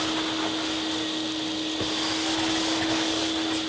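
HEPA vacuum running steadily as its hose sucks dry debris off a stripped kitchen floor, a steady drone with a constant hum.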